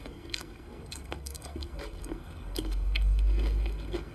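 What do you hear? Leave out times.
Metal spoons clinking and scraping on plates, with chewing and crunching of crunchy chatpate made with puffed rice and fried beaten rice.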